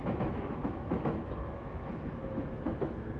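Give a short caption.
JR East E231-800 series electric train heard from inside the car, above its traction motor: steady rolling noise with wheels clicking over rail joints.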